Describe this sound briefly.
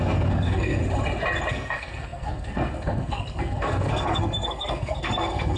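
Industrial wood pallet shredder, a belt-driven electric drum chipper, running with a steady mechanical noise and a pulsing low throb. Sharp cracks and knocks sound as wood from the conveyor is chipped.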